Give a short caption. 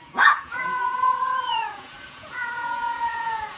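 Kittens mewing repeatedly.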